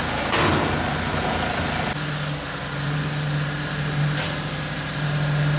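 Engine of construction machinery running steadily with a low hum, its tone changing about one and a half seconds in. A short, loud burst of noise comes just under half a second in.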